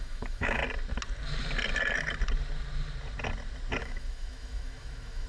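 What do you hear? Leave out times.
Wind from the airflow of a paraglider in flight buffeting the action camera's microphone: a continuous low rushing rumble with irregular gusty surges.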